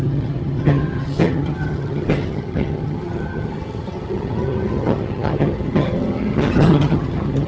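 Tobu 6050 series EMU heard from inside its motor car: the TM-63B traction motors of this resistance-controlled train hum with a pitch that climbs steadily as the train gathers speed. The wheels clack over rail joints, with a loud burst of clatter about six and a half seconds in.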